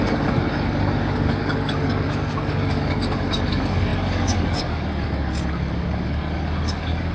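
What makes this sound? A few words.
diesel engine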